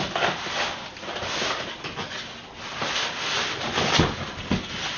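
Cardboard box flaps and white foam packing inserts scraping and rustling as a packed baby product is slid up out of its shipping box, with a couple of knocks about four seconds in.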